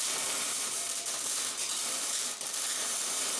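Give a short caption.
Angle grinder cutting metal in four bursts of harsh grinding noise.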